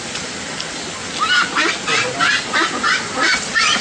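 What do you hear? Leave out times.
Domestic ducks quacking: a couple of stray calls.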